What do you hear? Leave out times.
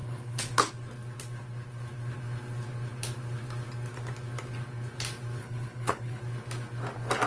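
Scattered clicks and taps of metal hardware as a tattoo armrest is assembled by hand: a screwdriver turning bolts on the steel mounting plate and a metal rod being fitted, with a couple of louder knocks. A steady low hum runs underneath.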